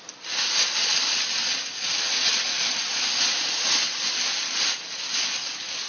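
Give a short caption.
Clear plastic wrapping crinkling and rustling as it is pulled off a boxed car wheel.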